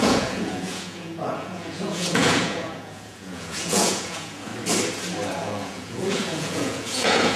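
Thuds and slaps of a body and hands hitting a thin mat as an aikido partner is repeatedly taken down and falls, about six impacts with two close together near the end.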